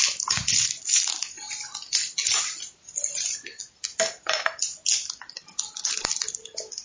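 Close handling noises of a container of bleach being shaken and squeezed to get drops out: irregular crinkling, rustling and light scraping, with a sharp click about six seconds in. The bleach is not coming out.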